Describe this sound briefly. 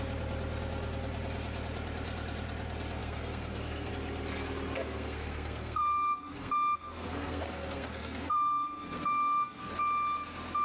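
Linde H18 forklift engine idling steadily.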